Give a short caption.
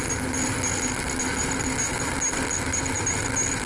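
Stick-welding (SMAW) arc from a 7018 electrode running a vertical-up cap bead on steel plate: a steady crackling sizzle.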